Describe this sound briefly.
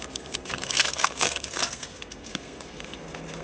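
Foil wrapper of a football trading-card pack crinkling as it is handled and opened.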